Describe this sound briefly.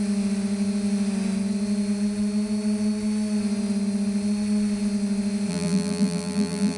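Quadcopter's brushless motors (DJI 2212) spinning 9450 propellers in steady flight, heard from on board: a constant, loud buzzing hum over a hiss. The pitch wavers slightly a few times.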